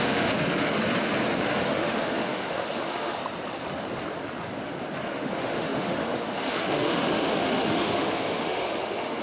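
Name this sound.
ocean waves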